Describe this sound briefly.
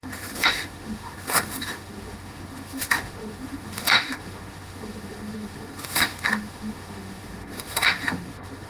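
Kitchen knife slicing lemongrass stalks on a wooden cutting board.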